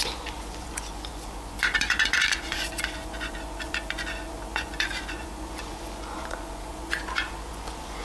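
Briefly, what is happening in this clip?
A glass Nutella jar being opened and handled: the lid coming off and fingers working at the seal on the jar's mouth.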